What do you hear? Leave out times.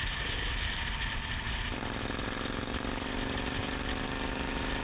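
Motorcycle engine running on the road under heavy wind rumble on the handlebar-mounted camera.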